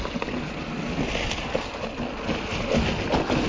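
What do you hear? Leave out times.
Mountain bike rolling fast along a dry dirt trail covered in dead leaves: steady tyre noise with frequent knocks and rattles over bumps and roots, and wind on the microphone.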